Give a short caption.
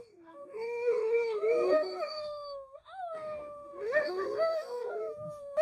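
Alaskan Malamutes howling: long calls that rise and fall in pitch, two voices often overlapping, with short breaks between calls.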